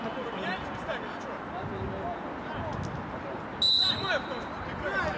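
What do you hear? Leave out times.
Players' voices calling across an outdoor football pitch.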